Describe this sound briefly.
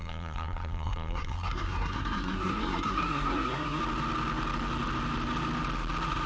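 Motorcycle engine running steadily at cruising speed, heard from a camera mounted low on the bike, with a steady high whine over the engine hum.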